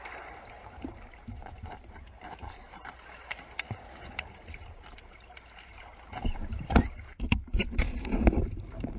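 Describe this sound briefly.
Underwater sloshing and rumbling of shallow surf, heard through an underwater camera housing, with bubbles and small knocks.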